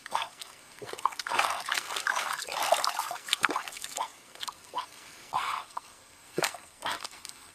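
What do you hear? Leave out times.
Lettuce leaves swished and rinsed by hand in shallow stream water.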